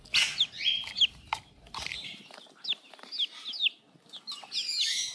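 Young chicks peeping: a string of short, high chirps, each falling in pitch, with a brief lull in the middle.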